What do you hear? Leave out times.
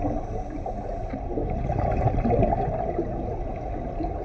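Scuba diver breathing through a regulator underwater.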